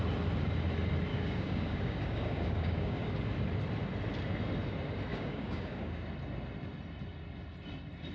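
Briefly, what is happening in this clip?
CFR LDH1360 diesel-hydraulic locomotive sounds two horn blasts.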